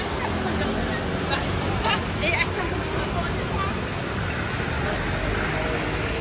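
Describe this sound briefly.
Busy city street ambience.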